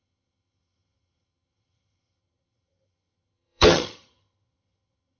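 A single sharp, loud bang about four seconds in, dying away within half a second, of the kind the householder calls 'the nasty, loud one' and cannot place.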